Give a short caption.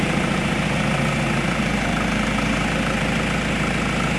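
John Deere backhoe engine running steadily at idle.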